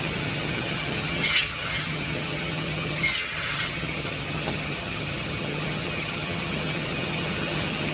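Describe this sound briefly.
Balfour Samurai 700 buzz saw running steadily while firewood sticks are fed through it to be cut into smoker chunks.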